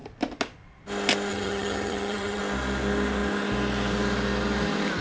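Philips 600 W countertop blender grinding lump charcoal into powder: a few clicks as the jar is seated on the base, then about a second in the motor starts and runs steadily.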